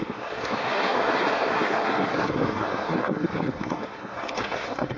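Water rushing and splashing along the hull of a wooden sailing kayak as it surfs on lake waves, with wind buffeting the microphone. The rush swells over the first couple of seconds and then eases, with scattered small slaps of water.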